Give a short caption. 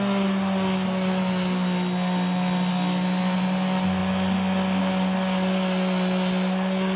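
Electric random orbital sander running on a wooden tabletop: a steady motor hum over the hiss of the abrasive on the wood.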